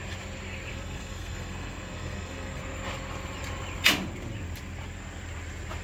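A single sharp knock about three and a half seconds in, from building work on the chicken coop, over a steady low hum.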